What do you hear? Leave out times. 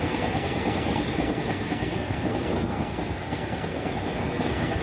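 Freight train of open steel wagons rolling past close by: a steady loud rumble with the clatter of wheels over rail joints.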